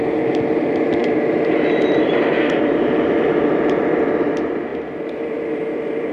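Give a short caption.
Lionel Legacy GP20 O-gauge model locomotive running with its onboard diesel sound system.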